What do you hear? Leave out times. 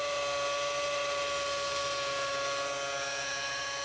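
T-Rex 600N nitro RC helicopter's Redline .53 two-stroke glow engine, fitted with a Redline Hi Flow tuned pipe, running in flight as one steady high whine with its rotor.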